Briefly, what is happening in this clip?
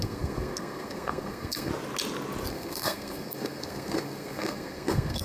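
Close-miked crunchy chewing and biting of fried dried fish (tuyo): irregular crisp crackles and clicks, with soft mouth sounds between.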